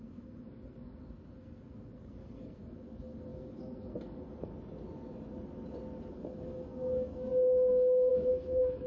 Trams wheels slowly negotiating this tight curve often moan, squeal or screech as they rumble round. It depends on their speed, the weather and temperature and the type of tram. Older one seem more likely to make these sounds but sometime the new one also. This sound can be heard some distance away, from up the nearby hillside for example and is a sonic feature of the area.